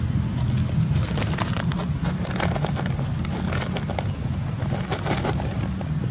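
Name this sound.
monkey eating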